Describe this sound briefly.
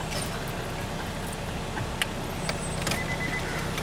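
A few light clicks of keys at the ignition of a 2000 Honda Accord over a steady background.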